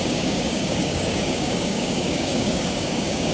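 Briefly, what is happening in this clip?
Water rushing steadily out through the open sluice gates of a river weir, a continuous even rush of falling water.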